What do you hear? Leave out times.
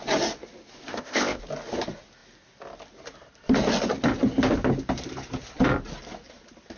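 Cardboard scraping, rustling and knocking as a cardboard packing tray is slid out of a long guitar shipping box.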